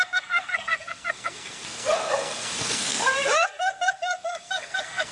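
Men laughing hard in quick repeated bursts, with a rising whoop into more laughter about three and a half seconds in, over the steady hiss of heavy rain.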